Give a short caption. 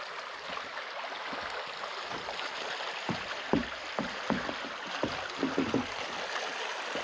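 Stream water running steadily below a footbridge.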